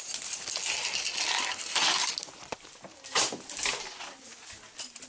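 Handling noise from a handheld video camera being moved about: rustling and scraping, with a few sharp knocks in the second half.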